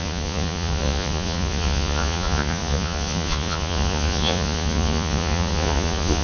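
Someone eating raw leafy greens and rice: soft, irregular chewing and mouth clicks with light rustling of leaves being handled, over a steady low background rumble.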